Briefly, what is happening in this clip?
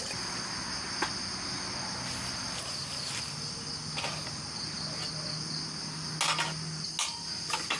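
Crickets chirring steadily.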